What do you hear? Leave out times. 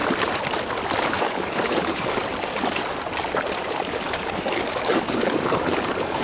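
Constant splashing and churning of water from a packed shoal of fish thrashing at the surface in a feeding frenzy, full of small quick splashes over a steady rush of water.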